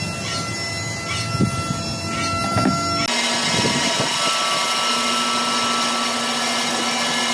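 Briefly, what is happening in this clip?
Band saw running steadily and ripping a thick wooden plank lengthwise, a constant motor hum under the noise of the blade cutting.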